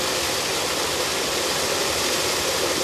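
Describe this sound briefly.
Aqua Pilz floating pond aerator with its submersible pump spraying a dome of water that splashes back onto the pond surface.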